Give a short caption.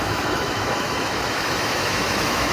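Diesel farm tractors driving past one after another, their engines running steadily.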